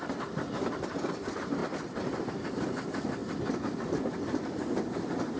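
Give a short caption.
Steam-hauled heritage train under way behind GWR 4200 class 2-8-0 tank engine No. 4270, heard from a carriage window: steady wheel clatter over the rail joints mixed with the locomotive's working exhaust.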